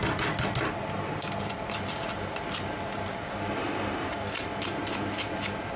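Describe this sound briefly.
Fibreglass scratch brush scrubbing a small metal part clean.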